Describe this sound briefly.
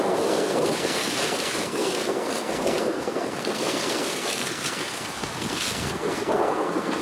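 Wind buffeting the microphone over the sea around a small open fishing boat.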